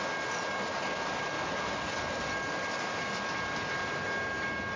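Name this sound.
freight train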